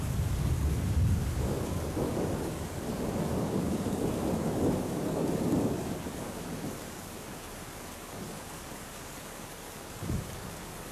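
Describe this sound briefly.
Steady rainfall with thunder.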